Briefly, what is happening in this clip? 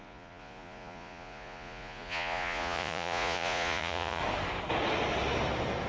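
Jeep Grand Cherokee driving slowly past on a sandy dirt track. Its engine hum builds as it approaches.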